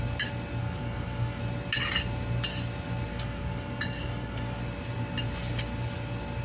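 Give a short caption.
Metal fork and spoon clinking against a ceramic plate and bowl: a scattered handful of short sharp clinks.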